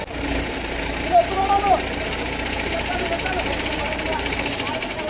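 Men's voices shouting and calling out, the loudest shout about a second in, over the steady running of a vehicle engine that drops away near the end.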